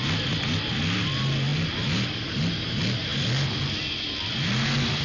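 Monster truck engine revving hard, its pitch rising and falling again and again over a steady wash of noise.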